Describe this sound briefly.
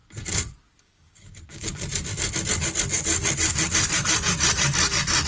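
Handsaw cutting through a thin wooden dowel held in a vise: a couple of short starting strokes.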